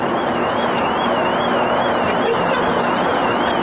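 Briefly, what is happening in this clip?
American footballs being kicked off holds.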